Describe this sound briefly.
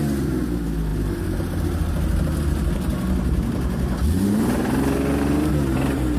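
Toyota FJ40 Land Cruiser's engine revving up and down as the 4x4 works along a rough, rutted dirt trail, its pitch rising and falling several times.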